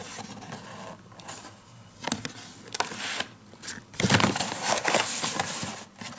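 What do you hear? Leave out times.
Firework packaging handled up close: crinkling plastic shrink-wrap and cardboard boxes being moved, in irregular rustles with a few sharp knocks.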